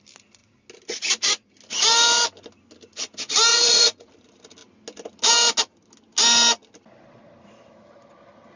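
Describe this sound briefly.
Cordless drill-driver running in about five short bursts, as screws are driven into the wooden table frame. Some handling clicks come first.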